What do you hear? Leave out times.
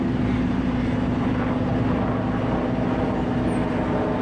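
Diesel buses running at a bus interchange, their engines humming steadily.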